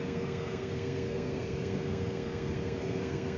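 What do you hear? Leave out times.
A steady mechanical drone: a constant hum of two close notes over an even hiss, with no change in pitch or loudness.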